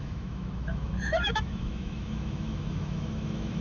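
A low steady hum running under the call audio, with a short voice sound, like a brief laugh or murmur, about one and a half seconds in.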